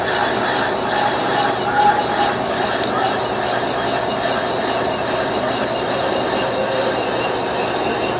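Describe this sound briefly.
Metal lathe cutting a circular groove into a spinning square metal plate to cut out a disc.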